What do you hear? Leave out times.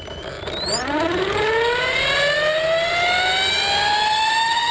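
Electric motor and rotor of an Align T-Rex 600 ESP RC helicopter.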